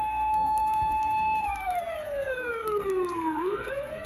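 Emergency-vehicle siren wailing: the tone holds high, then falls slowly for about two seconds and swoops back up near the end.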